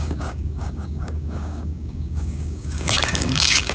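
Crinkling and scraping of product packaging being handled, loudest about two and a half seconds in and ending with a sharp click.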